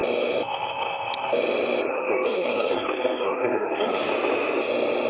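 Spirit box sweeping through radio stations: loud hiss of static that changes character every half second or so, with faint clicks between steps. It cuts off abruptly near the end.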